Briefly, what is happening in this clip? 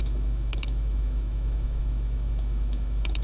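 Computer mouse button clicking in close pairs.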